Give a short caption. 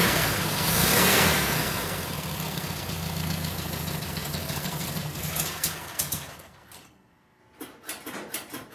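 Vehicle engine being started on a battery jumper: stretches of cranking, a short run that dies.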